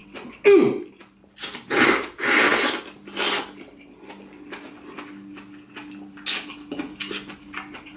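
A person slurping noodles in four quick, loud hissing bursts about one and a half to three and a half seconds in, then chewing quietly with small clicks of chopsticks against a bowl, over a faint steady hum.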